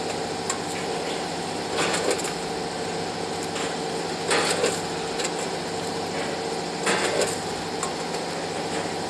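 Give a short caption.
Conveyor and automatic packing line for plastic tubes running.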